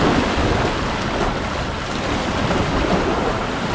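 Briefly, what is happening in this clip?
Sea waves washing and splashing against shoreline rocks, swelling and ebbing, with a few louder splashes. Strong wind buffets the microphone.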